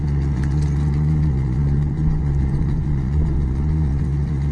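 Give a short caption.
Ride-on rice transplanter's engine running steadily at a constant speed.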